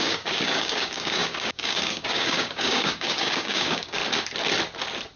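Clear plastic grow bag of straw-pellet substrate and grain spawn crinkling as gloved hands fold and shape it: a dense run of rustles that eases near the end.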